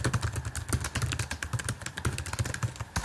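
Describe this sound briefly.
Typing on a computer keyboard.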